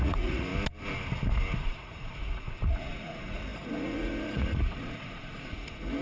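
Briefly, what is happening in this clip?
Dirt bike engine revving up and down over and over as it is ridden along a twisting wooded trail.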